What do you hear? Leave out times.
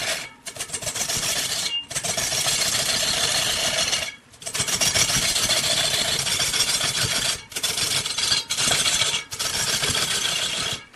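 Turning tool cutting into spinning wood on a wood lathe: a loud scraping, rasping noise, broken by many short gaps as the cut stops and starts again.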